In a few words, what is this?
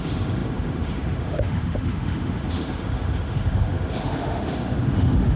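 insects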